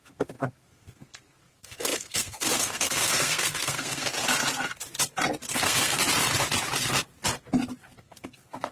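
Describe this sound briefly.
Hands handling plastic cosmetic jars and packaging: a jar lid twisted and clicked, scattered taps and scrapes.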